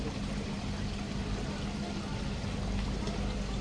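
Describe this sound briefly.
Water steadily trickling and splashing into a koi pond, with a steady low hum underneath.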